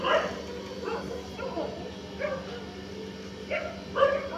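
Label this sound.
dog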